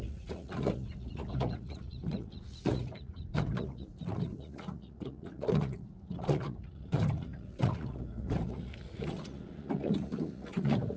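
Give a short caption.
Small waves slapping against the hull of a small flat-bottomed boat.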